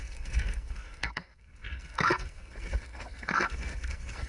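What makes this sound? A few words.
breathing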